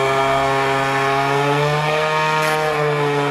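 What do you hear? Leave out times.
Portable fire pump's engine running at high revs under load, driving water through the attack hoses.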